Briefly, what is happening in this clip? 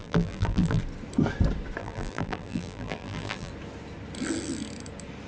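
Irregular clicks and knocks of rod and spinning-reel handling.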